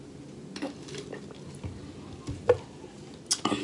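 A person drinking from a bottle close to the microphone: faint swallowing and small mouth clicks, a sharper click a little past halfway, and a short louder mouth noise near the end.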